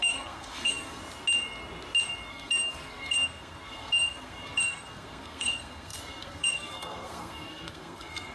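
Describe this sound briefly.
HC-4000 Android data terminal beeping as its built-in Honeywell 1D/2D scanner reads barcode after barcode.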